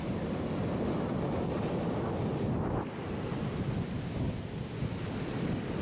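Small sea waves breaking and washing up a sand and shingle beach, with wind buffeting the microphone; a louder rush about two and a half seconds in.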